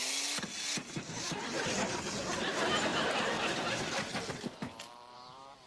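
Corded electric drill with a screwdriver bit driving screws into a wooden board: the motor's pitch rises as it starts, then a long grinding noise as the screws go in. Near the end the motor speeds up again.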